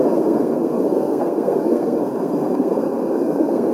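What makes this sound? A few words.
underwater ambience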